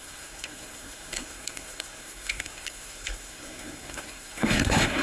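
Ice axe picks and crampon points against waterfall ice: a scatter of small sharp ticks and taps, then near the end a louder cluster of strikes into the ice lasting under a second.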